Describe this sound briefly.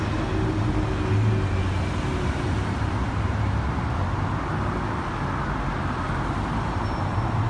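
Steady road traffic.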